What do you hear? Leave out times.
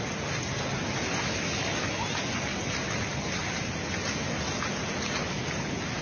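Big surf washing over a seaside road: a steady rush of breaking waves and foaming seawater.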